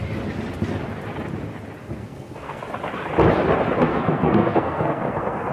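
Thunder rolling over the hiss of rain, fading down from a clap, then swelling into a fresh rumble about three and a half seconds in and dying away again.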